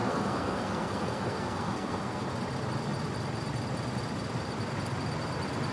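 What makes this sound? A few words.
vehicle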